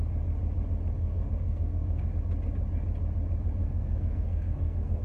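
Semi-truck's diesel engine idling, a steady low rumble heard from inside the sleeper cab.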